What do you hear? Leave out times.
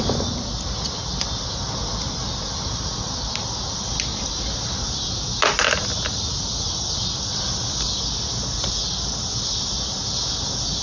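Sparse light clicks and taps of a screwdriver against small carburetor parts (the cap, spring and throttle slide) as they are worked off the ATV's throttle cable.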